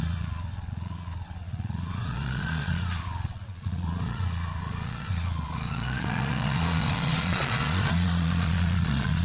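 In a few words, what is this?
motorcycle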